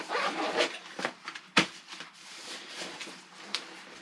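Hands rummaging in a fabric motorcycle bag, with irregular rustling and handling noises and one sharp knock a little under two seconds in.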